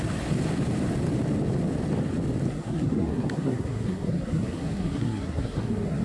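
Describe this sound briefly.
Steady low wind rumble on the microphone over the run of a motorboat and water rushing past its hull.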